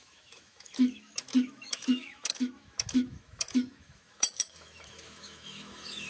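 Hand-working of the fuel pump on an old stationary diesel engine: six sharp metallic clicks, evenly spaced about half a second apart, then two quicker clicks close together.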